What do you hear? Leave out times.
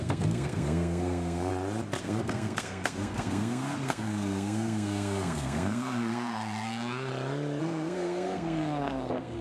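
Rally car engines at full throttle on a tight mountain bend, several passes cut together. One car pulls away, the sound breaks off suddenly, and another car builds up from far off with a few sharp cracks.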